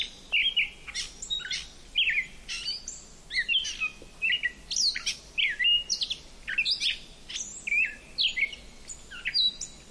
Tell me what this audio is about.
A morning birdsong.